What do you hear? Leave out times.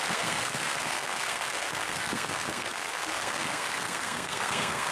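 Heavy rain falling: a steady hiss of downpour.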